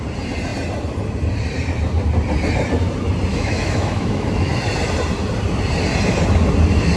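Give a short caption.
Freight train of double-stack intermodal container cars rolling past close by.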